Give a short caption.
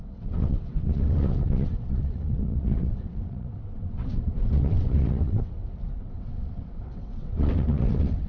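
Inside the cabin of a Hyundai New Super Aerocity city bus with its C6AF CNG engine, driving off and accelerating.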